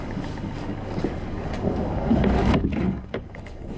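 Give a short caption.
Steady background rumble inside a passenger railway coach.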